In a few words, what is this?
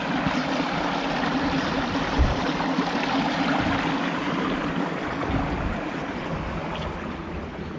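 stream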